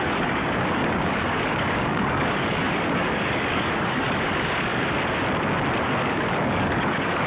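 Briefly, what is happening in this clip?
Mitsubishi Lancer Evo III rally car at speed on a gravel stage, heard from a roof-mounted camera: a steady rush of wind over the microphone and tyres on loose gravel, with no clear engine note standing out of it.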